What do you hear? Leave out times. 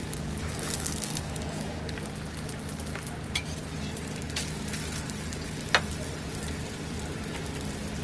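Folded egg roti sizzling steadily in oil on a flat metal griddle.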